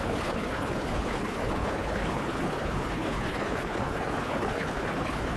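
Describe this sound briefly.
Steady city street ambience: a continuous wash of traffic noise with faint voices of passers-by.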